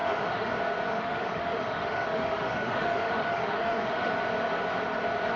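Factory machinery running steadily: an even mechanical noise with a constant whine.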